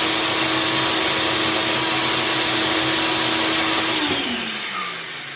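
Ninja blender running steadily at full speed, blending a sauce, then switched off about three and a half seconds in, its motor pitch falling as the blade spins down.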